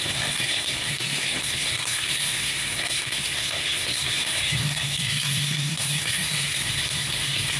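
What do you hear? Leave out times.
Sliced chilies, tomato and dried anchovies frying in an aluminium wok: a steady sizzling hiss with scattered sharp pops.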